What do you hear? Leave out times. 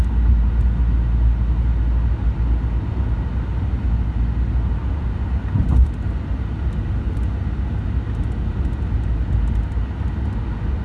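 Steady low road and engine rumble of a moving car, heard from inside the cabin.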